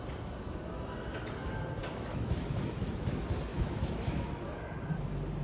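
Gym room noise: a steady din with a few faint clicks and knocks, and a low hum coming in about five seconds in.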